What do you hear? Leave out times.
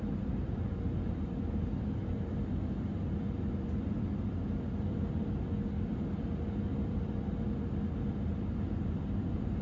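Cabin noise of an Airbus A320-200 on final approach, heard from inside next to the wing: a steady rush of engines and airflow with a low hum and a fainter, higher steady tone.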